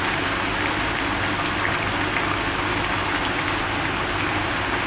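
Steady patter of rain.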